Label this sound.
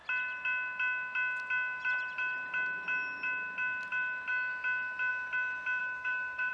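crossing bell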